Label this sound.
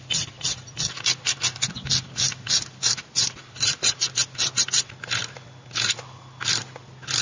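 ratchet wrench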